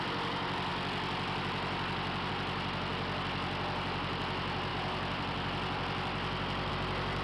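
Continental 4A032 four-cylinder horizontally opposed air-cooled engine running steadily and smoothly, swinging the airboat's propeller, with the rush of the prop's wash over it.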